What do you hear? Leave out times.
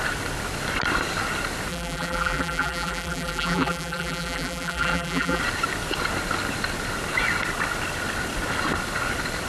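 Paddle strokes in seawater from an inflatable ring: faint splashes and swishes at intervals.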